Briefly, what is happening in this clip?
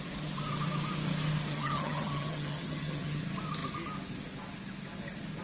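Several zebra doves (perkutut) cooing, with short repeated phrases from different birds overlapping.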